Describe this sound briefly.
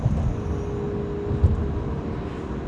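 A 1.7 CDTI diesel car driving on the road: an uneven low rumble of tyres and engine.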